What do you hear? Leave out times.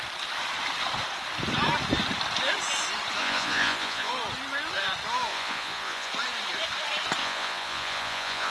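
Shallow, fast river water rushing over a riffle.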